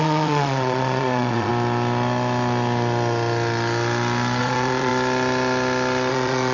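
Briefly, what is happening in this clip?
Portable fire pump's engine running at high revs under load, driving water through the attack hoses.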